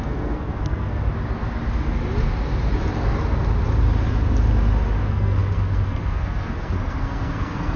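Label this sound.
traffic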